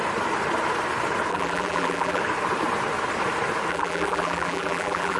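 Small stream cascading over rocks into a shallow pool: a steady rushing and splashing of water.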